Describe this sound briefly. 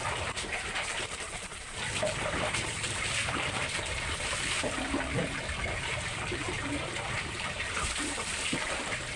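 Water trickling and splashing on a tiled floor while a dog is bathed and rubbed down by hand.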